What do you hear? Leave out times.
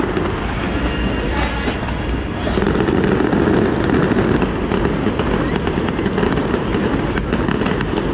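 Fireworks display going off.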